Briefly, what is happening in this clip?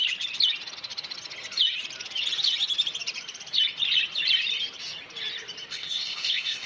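Many budgerigars chattering and chirping together: a dense, continuous high-pitched twittering that swells and dips in loudness.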